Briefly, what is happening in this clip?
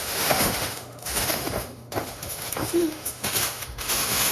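Tissue paper crinkling and rustling as it is handled and stuffed into paper gift bags, on and off with brief pauses.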